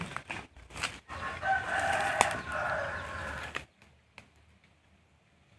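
Crackling of steps through dry undergrowth, then a rooster crows once for about two seconds, ending abruptly.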